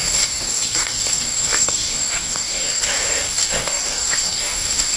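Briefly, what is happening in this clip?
Footsteps on a dirt path at a walking pace, with a steady, high-pitched drone of insects underneath.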